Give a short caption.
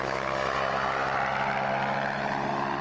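Quicksilver MX-II ultralight's engine and propeller droning in a low flyby.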